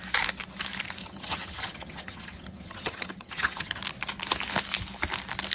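Foil trading-card pack wrappers crinkling as a stack of packs is handled and shuffled in the hands, an irregular run of crackles.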